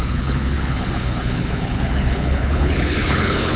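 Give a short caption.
Street traffic running steadily.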